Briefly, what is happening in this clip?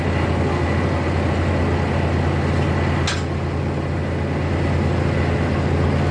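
Foley Belsaw circular sawmill running, a steady low drone from its drive and spinning blade as it saws a log on the carriage, with a few faint ticks along the way.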